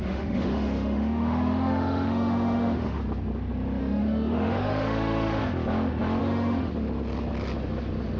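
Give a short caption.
ATV engine running steadily under riding, revving up and dropping back several times.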